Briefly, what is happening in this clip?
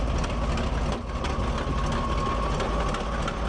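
1968 Chevrolet C70 grain truck's engine idling steadily.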